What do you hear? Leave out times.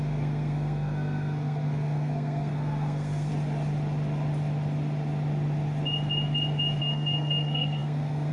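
Steady low drone of city road traffic with a constant hum.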